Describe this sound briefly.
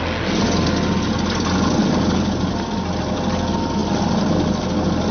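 Propeller aircraft engine idling steadily.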